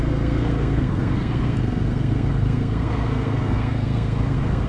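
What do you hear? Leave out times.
Single-cylinder motorcycle engine running steadily while the bike is ridden.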